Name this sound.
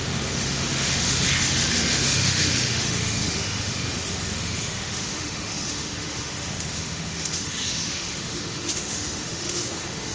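engine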